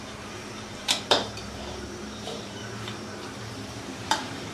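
Steel spoon clinking and scraping against a stainless steel bowl while mixing cooked rice: two sharp clinks about a second in and another near the end, over a steady low hum.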